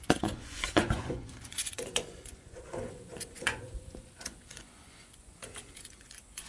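Metal tongs clicking and scraping against a steel grill grate as ribs are lifted off it: irregular metallic clinks and clacks mixed with a few duller knocks.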